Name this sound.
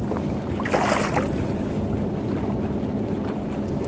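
fish splash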